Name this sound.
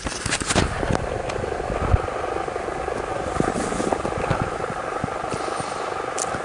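pipe smoking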